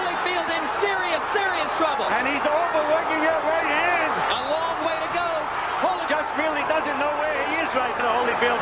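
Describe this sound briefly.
Arena crowd shouting and roaring steadily during a close-range boxing exchange, with scattered dull thuds of punches landing.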